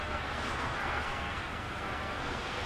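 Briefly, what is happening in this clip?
Diesel locomotives of a double-stack container train working hard up a grade.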